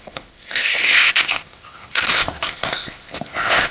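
Paper pages of a large hardback picture book being turned and handled: a few short rustles and crinkles.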